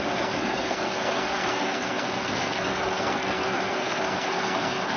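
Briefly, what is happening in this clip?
Superior Pak rear-loader compactor on an Acco 6x4 garbage truck cycling its packer blade. A steady hydraulic whine runs over the engine, with dense cracking and splintering as wood and other hard waste are crushed.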